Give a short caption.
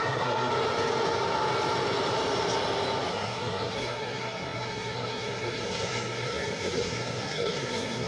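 Freight train rolling by: the steel wheels of loaded tank and hopper cars rumble and clatter over the rails.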